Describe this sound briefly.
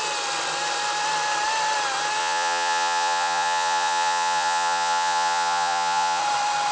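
Atlas 80V cordless brushless chainsaw cutting through a log with a steady high electric whine.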